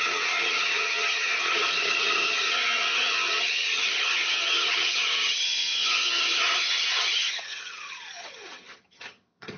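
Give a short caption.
Cordless angle grinder's cutting disc slicing through the steel exhaust pipe at a catalytic converter.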